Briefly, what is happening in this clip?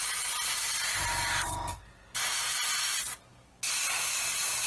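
Airbrush spraying model paint: a steady hiss of air and paint that cuts off briefly several times between passes as the trigger is released.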